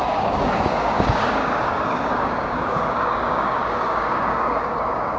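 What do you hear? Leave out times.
A vehicle's steady rushing noise, slowly fading as it moves off.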